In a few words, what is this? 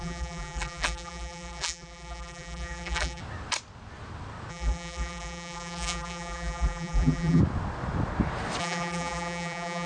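rifle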